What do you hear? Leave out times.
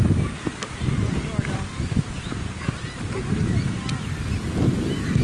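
Australian-rules footballs being kicked and marked on an open oval.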